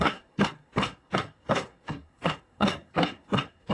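Stone pestle pounding green leaves in a stone mortar: a steady run of evenly paced strikes, about three a second.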